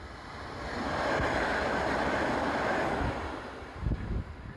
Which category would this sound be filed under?
Soundscapes > Urban